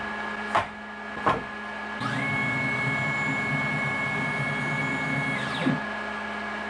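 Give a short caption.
CNC milling machine running, its axis motors whining as the table moves.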